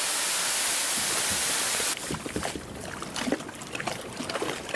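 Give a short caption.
Steady rush of falling water from a waterfall and a shallow stream running over gravel.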